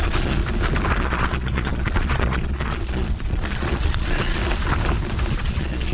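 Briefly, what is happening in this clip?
Heavy wind buffeting a moving microphone, a continuous low rumble, with a dense clatter of small knocks and rattles throughout.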